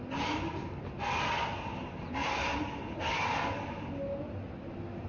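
Rechargeable remote-control toy car's small electric drive motor whirring in short bursts, four times about a second apart and again near the end, as the throttle is pulsed.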